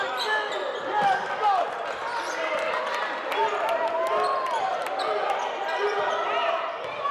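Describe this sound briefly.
Gymnasium basketball game sound: many voices of players and crowd shouting and talking, with a basketball dribbling on the court and short sharp clicks and squeaks throughout.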